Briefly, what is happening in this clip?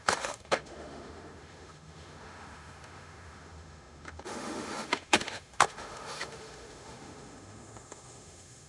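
Skateboard riding on concrete, in several separate runs: stretches of wheels rolling, broken by sharp clacks of the board hitting the ground and the obstacles.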